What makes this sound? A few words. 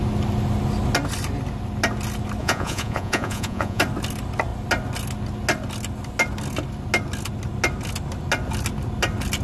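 ratchet wrench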